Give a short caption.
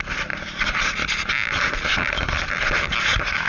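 Water splashing and sloshing right at the microphone, the camera riding at the water's surface among people wading chest-deep.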